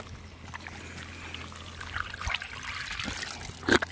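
Water trickling out of the open end of a black polyethylene pipe onto the dirt, with a sharp knock about three and a half seconds in.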